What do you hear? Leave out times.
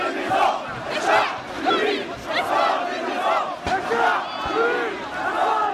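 A large crowd shouting together in many voices. The sound swells and falls in a steady beat, like a chant.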